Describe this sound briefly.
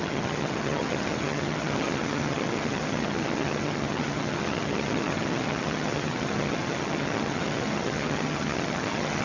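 Waterfall on Hardy Creek rushing steadily, an even hiss of falling water that does not change.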